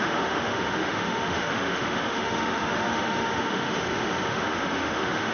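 Steady running noise of a bedding production line's fibre-batt conveyor and rollers, with a faint steady whine on top.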